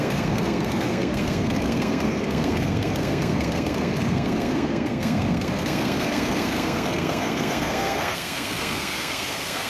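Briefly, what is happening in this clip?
A long barrage of ground firecrackers going off in a dense, continuous crackle of rapid bangs.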